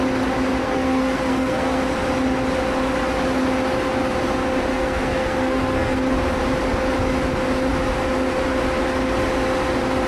Kaohsiung Station - the train noise
Before starting the train noise, Sony ECM-MS907, Sony Hi-MD MZ-RH1
高雄市 (Kaohsiung City), 中華民國, 25 February